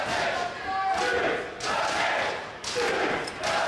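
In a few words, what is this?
crowd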